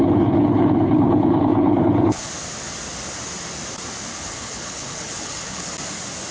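Loud steady rumbling rush of vehicle noise and floodwater that cuts off suddenly about two and a half seconds in, giving way to a quieter, even hiss from inside a car on a flooded street.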